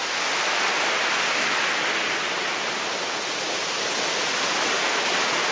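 Sea surf breaking and washing up a pebble beach: a loud, steady rush of water.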